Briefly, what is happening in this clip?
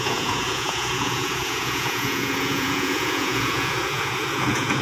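Kobelco SK200 crawler excavator's diesel engine running steadily under hydraulic load as the arm swings back from the truck and lowers the bucket to dig into the soil.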